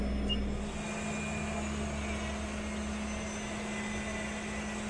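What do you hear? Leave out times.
Cessna Caravan's single Pratt & Whitney PT6A turboprop and propeller running, heard inside the cabin as a steady hum.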